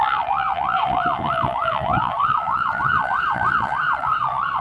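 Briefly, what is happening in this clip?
Fire truck sirens heard from inside the cab while responding.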